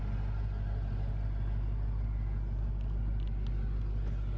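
Supercharged 6.2-litre Hemi V8 of a 2017 Dodge Challenger SRT Hellcat idling steadily with a deep, even rumble.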